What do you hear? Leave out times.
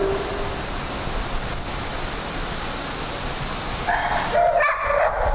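Dogs barking, a few separate barks over steady background noise.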